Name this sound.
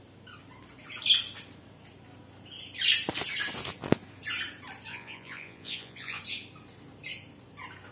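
parrot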